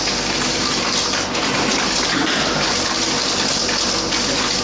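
Whisk scraping round a stainless-steel bowl as soft butter and caster sugar are creamed by hand: a steady, gritty, rain-like scratching, with one louder scrape about two and a half seconds in.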